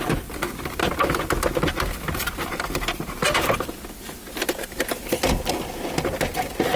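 Clear plastic instrument-cluster lens being handled and fitted against the cluster, making faint, irregular light clicks and taps of plastic on plastic.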